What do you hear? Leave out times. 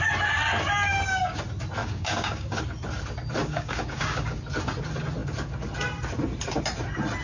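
Rooster crowing.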